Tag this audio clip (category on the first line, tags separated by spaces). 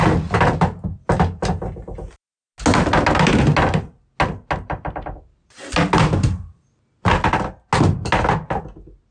Sound effects > Other
disaster fall attic flooring shatter tragedy tragic pull mayhem throw wedge chaos catastrophe disorder crash clutter wood stock bazaar devastation loads furniture muddle havoc roll mess cargo jumble wreakage shipwreck